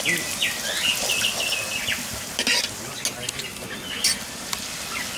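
Luchi deep-frying in a wok of hot oil, sizzling as a spatula presses and turns it, with a few sharp clicks. Birds chirp in the background.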